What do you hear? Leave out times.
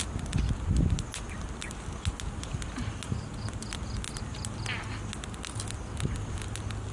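Large knife shaving and whittling a wooden stick: irregular sharp clicks with a few soft knocks.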